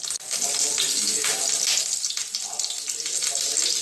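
Cumin seeds sizzling in hot ghee in a non-stick frying pan: a steady hiss with many small crackles as the seeds fry, the first step of a tadka.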